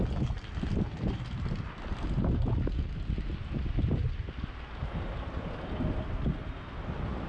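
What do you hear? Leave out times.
Wind buffeting the camera's microphone in uneven gusts, a low rumble rising and falling throughout, over the general noise of a busy city street.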